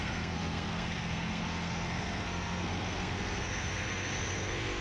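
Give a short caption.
Sport motorcycle at speed on a race track, its engine revving up and down through corners and straights with heavy wind rush.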